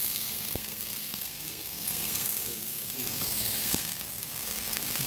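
Beef steak searing in hot oil in a frying pan: a steady sizzle with scattered crackles and pops, a couple of sharper pops about a second in and about four seconds in.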